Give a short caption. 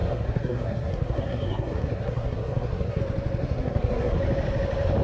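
Riding a bicycle through city traffic: wind buffeting the microphone and tyres rumbling over brick pavement, with motor vehicle engines alongside, a motorcycle among them.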